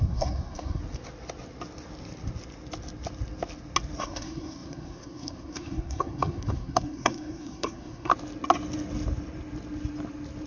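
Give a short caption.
A wooden spoon clicks and scrapes against an aluminium pot of thick batter.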